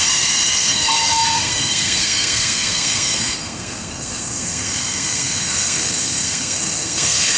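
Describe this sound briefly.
Freight train of double-stack container well cars and autorack cars rolling past on a curve. Steady rumble and clatter of the cars, with high-pitched wheel squeal from the flanges on the curve, loudest in the latter part.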